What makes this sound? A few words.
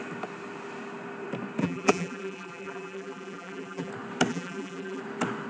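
keyboard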